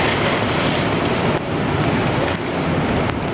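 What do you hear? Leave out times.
Fire hose spraying water onto a burning car, a steady rushing hiss.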